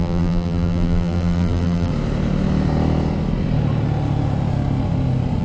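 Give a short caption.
Yamaha Sniper 155's single-cylinder engine running hard on track, its note climbing under throttle and dropping as it slows for corners, several times over, with wind rush.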